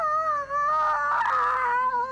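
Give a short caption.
A long, high wailing cry of grief, held unbroken and slowly sinking in pitch.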